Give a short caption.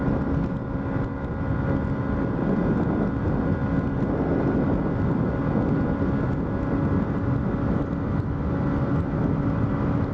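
Yamaha MT-125's single-cylinder four-stroke engine running at a steady cruising speed, a steady hum under the rush of wind and road noise, heard from the rider's helmet camera.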